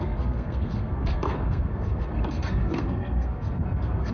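Tennis rally: rackets striking the ball in sharp pops about every second and a half, with lighter ball bounces between the hits, over a steady low rumble.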